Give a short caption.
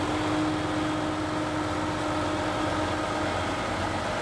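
A truck's reversing alarm beeps at a steady pace over running diesel engines.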